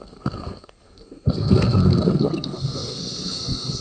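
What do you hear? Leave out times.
Scuba diver breathing underwater through a regulator: a hiss of drawn air.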